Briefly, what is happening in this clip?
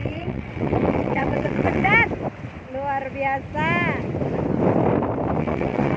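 Wind buffeting the microphone and sea waves washing and breaking over rocks, a steady rushing noise, with indistinct voices over it at times.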